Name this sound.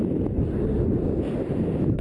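wind noise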